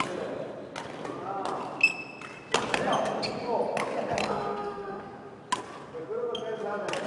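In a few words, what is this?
badminton racket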